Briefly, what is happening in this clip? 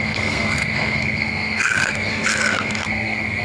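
Crickets chirping in a steady high trill throughout. Over it come crisp crunches and chewing as someone bites into crispy deep-fried frog close to the microphone.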